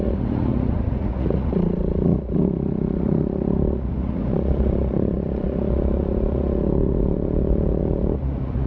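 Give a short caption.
Big-bore KTM 690 single-cylinder motorcycle engine running under way on a dirt trail.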